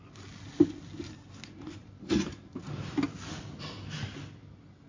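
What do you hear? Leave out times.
Handling noise: rustling and scraping with a few sharp knocks.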